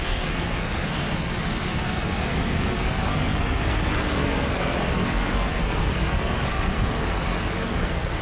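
Steady city traffic noise heard from a moving bicycle on a rain-soaked road: a continuous hiss of wet tyres and spray over the low rumble of passing motor traffic.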